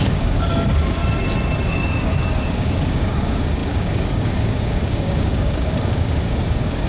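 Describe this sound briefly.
Steady low engine rumble with faint voices in the distance.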